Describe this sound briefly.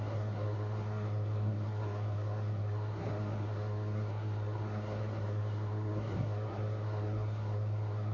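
Twin 250 hp outboard motors running steadily as the boat trolls, a low hum over a rush of wind and wake water.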